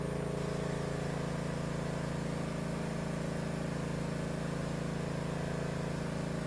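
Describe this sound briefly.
Tractor engine running steadily, a loud, even drone with no change in speed.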